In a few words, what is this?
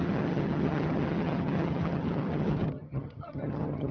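wind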